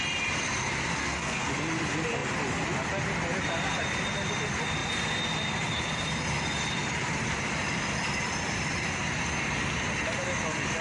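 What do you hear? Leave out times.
Steady outdoor background noise with faint, indistinct voices.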